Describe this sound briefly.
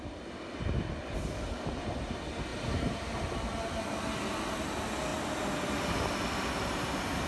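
Electric passenger train running.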